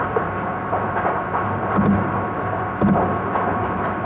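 A computer mouse clicking twice, about two and three seconds in, over a low steady hiss.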